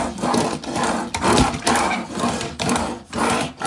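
Transformers MB-03 Megatron toy tank pushed back and forth across a tabletop, its small plastic wheels rolling and scraping in a quick run of about six rubbing strokes.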